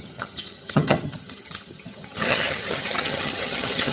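A sharp knock of the frying pan's glass lid about a second in, then, a little past halfway, food dropped into hot oil starts sizzling steadily in the pan as it is stirred with a wooden spatula.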